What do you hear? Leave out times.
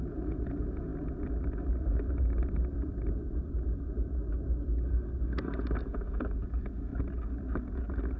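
Steady low rumble and wind buffeting from a camera moving along park paths, muffled as if through a camera housing.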